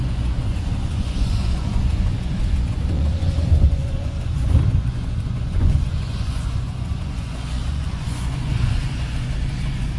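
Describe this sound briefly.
Steady low rumble of a car and wind-buffeted phone microphone, with a few brief knocks.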